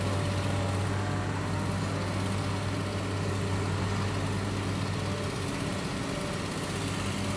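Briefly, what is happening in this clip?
Diesel engines of tracked hydraulic excavators, a Komatsu and a Daewoo, running steadily under load as they dig and swing soil into a dump truck.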